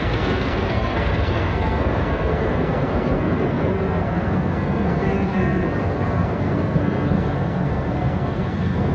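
Automatic car wash heard from inside the car: water spray and foam pouring over the windshield and body make a steady, loud rushing noise with a low rumble.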